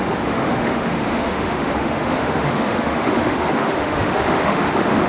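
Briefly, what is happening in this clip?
Steady rushing noise of wind on the microphone, even throughout, with no distinct sound from the distant freight train.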